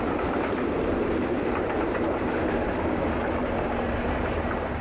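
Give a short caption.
Diesel-hauled passenger train passing close by: the locomotive's engine running with a steady hum and the coaches' wheels clattering on the rails.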